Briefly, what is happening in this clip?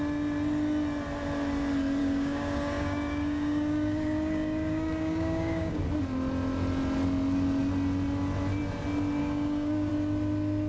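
Ford Capri race car's V6 engine under hard acceleration, heard from inside the cockpit.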